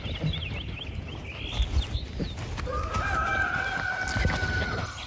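A rooster crowing faintly: one long call of about two seconds, starting about two and a half seconds in, rising at first and then held. Small birds chirp faintly near the start.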